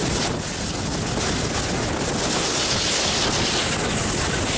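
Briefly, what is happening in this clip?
South Australian Railways 620-class steam locomotive 621 working up a grade, its exhaust and running gear making a steady dense noise.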